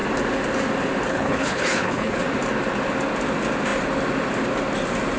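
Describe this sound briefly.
Steady engine drone with a constant hum, as heard inside the cabin of a moving vessel.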